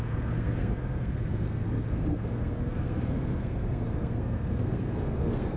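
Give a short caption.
Rally car engine pulling steadily along a gravel road.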